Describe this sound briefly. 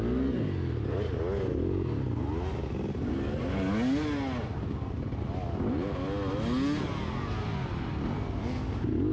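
GPX FSE250E dirt bike's single-cylinder four-stroke engine being ridden hard on trail, revving up and down over and over.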